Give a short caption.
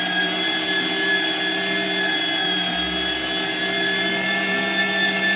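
Electric meat grinder's motor running steadily with a whine as it grinds sweet red peppers and tomatoes.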